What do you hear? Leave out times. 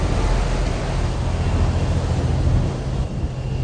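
Wind buffeting the microphone and rushing water on an open ferry deck, over the steady low drone of the ship's engines.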